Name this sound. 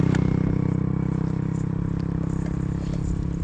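boat engine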